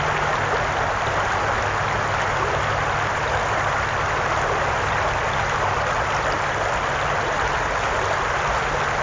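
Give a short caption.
Shallow river water flowing steadily over a stony bed.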